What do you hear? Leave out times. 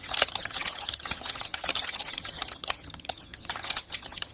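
Metallized plastic biscuit wrapper crinkling continuously as fingers squeeze and work it, and being torn open, with brief lulls in the crackle.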